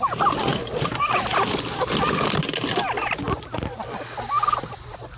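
Chickens clucking with other short poultry calls, including a loud rasping call about two and a half seconds in; the calling thins out near the end.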